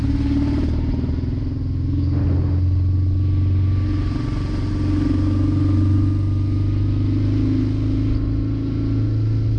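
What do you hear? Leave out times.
Motorcycle engine running under way, heard from the bike's onboard camera, its note swelling and easing with the throttle and breaking briefly a few times.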